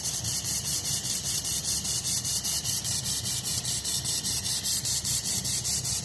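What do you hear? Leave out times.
Hand-held fiber laser welder welding steel tube.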